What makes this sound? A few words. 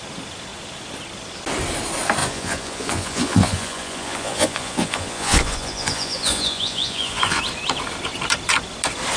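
bird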